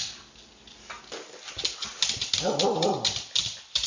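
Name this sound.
dog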